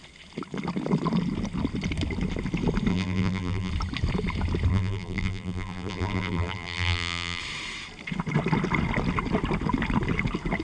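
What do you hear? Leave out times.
Scuba diver breathing through a regulator underwater.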